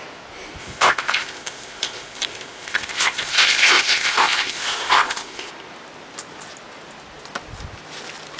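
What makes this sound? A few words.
rustling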